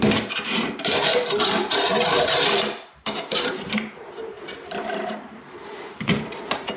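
A metal mounting bracket and a torpedo level scraping and rubbing against a tiled wall as they are positioned by hand. There is a dense scraping for about three seconds, then lighter rubs and a single knock near the end.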